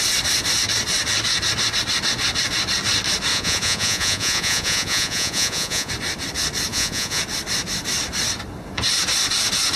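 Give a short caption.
Sandpaper rubbed by hand over spot putty on a motorhome's painted side, in quick, even back-and-forth strokes.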